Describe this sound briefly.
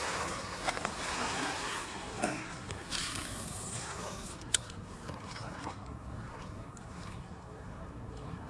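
Small fishing boat on the water.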